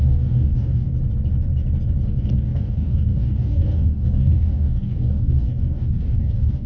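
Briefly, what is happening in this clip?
Ford Taurus SHO's twin-turbo EcoBoost V6, heard from inside the cabin, idling with a steady low rumble while staged.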